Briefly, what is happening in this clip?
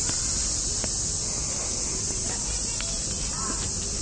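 Insects buzzing in a steady, high-pitched, unbroken drone, with a few faint chirps and light ticks.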